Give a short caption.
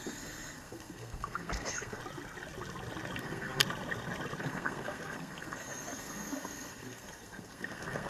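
A scuba diver breathing through a regulator underwater.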